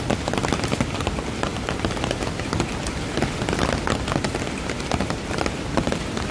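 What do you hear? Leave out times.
Steady rain falling, a continuous hiss with many sharp, close drop impacts throughout.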